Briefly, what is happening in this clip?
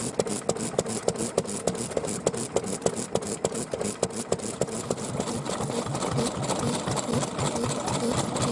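Vintage Japanese single-cylinder kerosene stationary engines running with a steady, rapid mechanical clatter of firing and exposed valve gear.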